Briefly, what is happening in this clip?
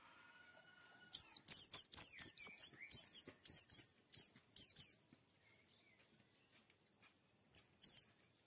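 A white-eye (pleci) singing.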